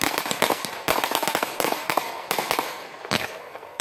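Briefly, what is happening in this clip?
Star Shooters Gray Wolf display box, a 120-shot fireworks cake, firing a rapid string of sharp shots and bursts.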